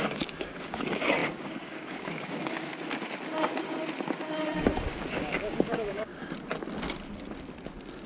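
Mountain bike rolling down a loose gravel and rock trail: tyres crunching over stones and the bike rattling, with many sharp clicks and knocks. A deeper rumble joins about four and a half seconds in.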